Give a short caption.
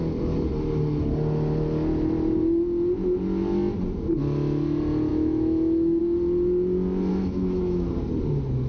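Renault Clio 172's four-cylinder engine heard from inside the cabin, revving up and dropping back several times as the car accelerates, changes gear and lifts.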